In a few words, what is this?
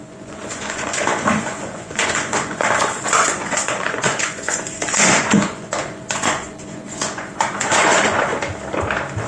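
plastic bag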